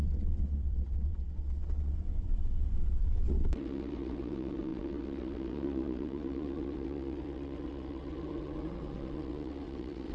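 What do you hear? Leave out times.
Jeep Wrangler driving along a dirt trail: a steady, heavy low rumble of engine and travel.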